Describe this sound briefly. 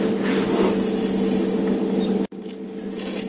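A steady low hum, with soft rustling and crackling of dry grass as elephants pull it up and feed.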